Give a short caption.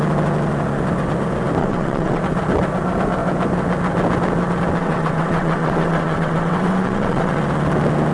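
Rotax 503 two-cylinder two-stroke engine of a Sabre ultralight trike running steadily at low power while the trike taxis.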